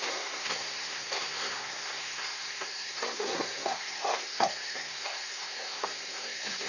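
Knife slicing an onion on a cutting board: irregular, quick knocks of the blade against the board over a steady hiss.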